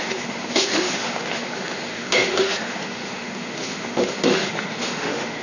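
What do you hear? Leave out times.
A metal utensil stirring in a stainless steel pot of simmering squash and eggplant, clinking and scraping against the pot's side again and again, over the steady hiss of the bubbling broth.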